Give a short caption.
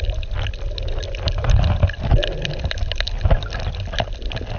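Water heard from underwater through the camera: a muffled sloshing rumble with many sharp, irregular clicks and knocks.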